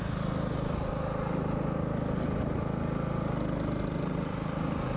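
Riding lawn tractor's engine running steadily under way, a loud even drone with a fast pulsing beat.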